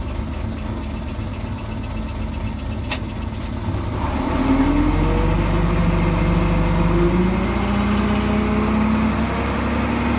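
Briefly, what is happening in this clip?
Heavy diesel engine of earthmoving machinery running steadily.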